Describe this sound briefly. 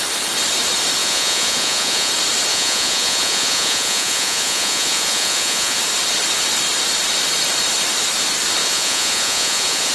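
Rotary cut-off saw running at full speed, its blade grinding steadily through a steel door hinge with a constant high whine.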